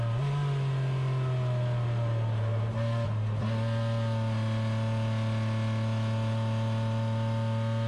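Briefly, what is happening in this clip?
Renault Twingo Cup race car's engine heard from inside the stripped cabin, running hard at a steady pitch along the straight.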